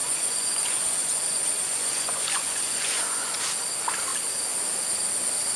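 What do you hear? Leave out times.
Steady high-pitched insect chorus, crickets or cicadas, humming without a break.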